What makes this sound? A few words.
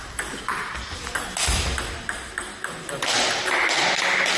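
table tennis ball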